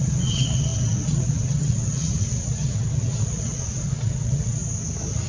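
Steady outdoor ambience: a high insect drone that swells and fades slowly, over a low steady rumble like distant traffic, with a short chirp about half a second in and another near the end.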